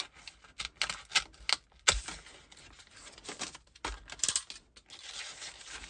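Craft knife slicing along the edge of a card-and-plastic die packet to open it: a run of short scraping cuts and dry clicks, the sharpest about half a second, two and four and a half seconds in.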